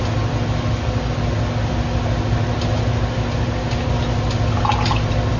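White wine being poured from a glass bottle into a stemmed wine glass, a faint trickle of liquid over a steady low hum, with a few light clicks.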